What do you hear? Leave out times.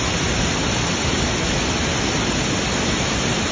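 Steady rushing roar of a large waterfall pouring into a pool.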